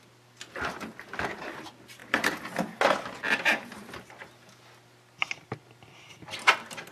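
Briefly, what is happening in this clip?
Computer power cables being handled and routed through the back of a PC case: irregular rustling of sleeved cable, with sharp clicks and taps as connectors and cable bundles knock against the case panel.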